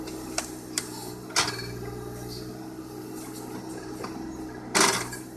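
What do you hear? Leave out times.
John Deere 17D compact excavator's small diesel engine running steadily while the boom and bucket work.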